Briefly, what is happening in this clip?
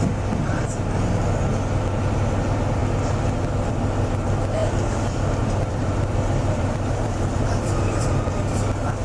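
Tosa Kuroshio Railway 9640 series diesel railcar running, heard from inside the car: a steady low engine drone mixed with wheel and rail running noise.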